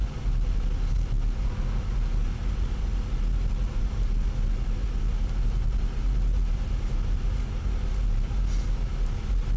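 Car in motion on a snow-covered road, heard from inside the cabin: a steady low rumble of engine and tyres with a faint hum.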